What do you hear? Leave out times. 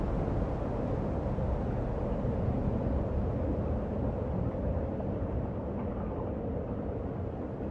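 Steady rushing of wind on the microphone and open-sea water, over a low, even drone like that of a motorboat running alongside.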